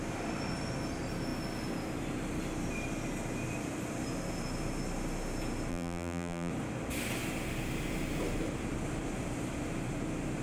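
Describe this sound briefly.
Running noise of a São Paulo Metro Frota E (Mafersa/Alstom) subway train from inside the car, with wheels rumbling on the rail and a steady motor whine.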